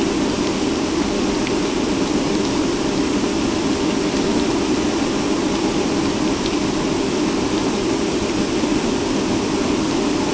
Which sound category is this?
Soundscapes > Nature